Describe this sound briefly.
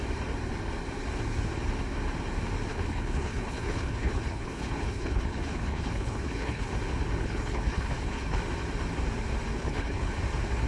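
Triple-diesel jet boat running steadily under way: a constant engine drone with rushing water and wind on the microphone.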